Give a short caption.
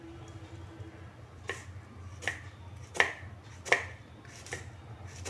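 A kitchen knife slicing through a peeled raw Nendran plantain and tapping a wooden chopping board.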